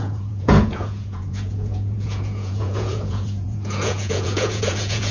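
A sharp knock about a second in, then from about four seconds in a nail file rubbing in quick back-and-forth strokes across the free edge of a wrapped artificial nail, filing it down to shape.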